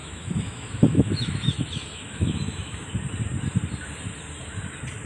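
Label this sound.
birds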